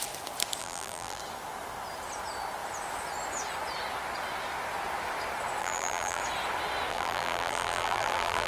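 ES2G Lastochka electric multiple unit approaching from a distance on the rails, its running noise growing steadily louder. Small birds chirp in the middle.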